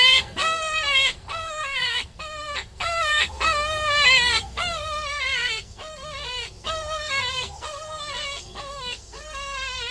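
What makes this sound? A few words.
predator call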